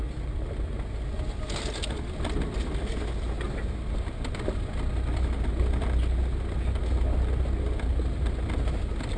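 Land Rover Defender 110's engine running at low speed, heard inside the cabin as it drives along a rough grassy forest track, a steady low rumble. Short knocks and rattles break in over the bumps, with a cluster of them about one and a half seconds in.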